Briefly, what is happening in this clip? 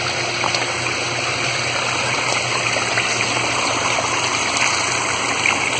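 Small garden-pond waterfall running, a steady trickle and splash of water.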